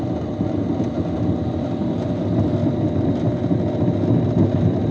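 Electric potter's wheel running with a steady low rumble and a faint hum.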